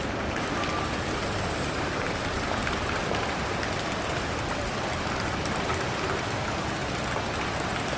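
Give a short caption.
Steady hissing noise with a few faint, scattered clicks.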